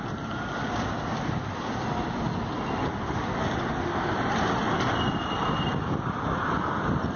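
Street traffic noise: vehicles driving past on the road, growing louder toward the middle and later part, mixed with wind on the microphone.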